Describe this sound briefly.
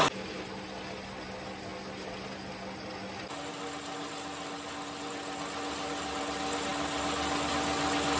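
Metal lathe running and turning down a steel excavator bucket pin with a carbide cutting tool: a steady machine hum with a couple of clear, even tones.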